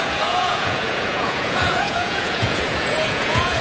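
A basketball being dribbled on a hardwood arena court, a few low bounces heard over the steady chatter of an arena crowd.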